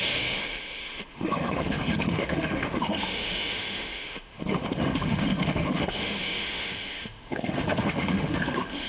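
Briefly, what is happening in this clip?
Scuba diver breathing through a regulator underwater: a short hissing inhale.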